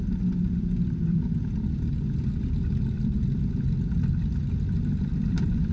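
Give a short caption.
Cessna 210's six-cylinder piston engine and propeller running at low power through the landing rollout and taxi.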